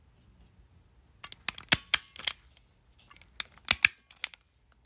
Sound effects > Human sounds and actions
Multiple staplers getting the job done.
office, supplies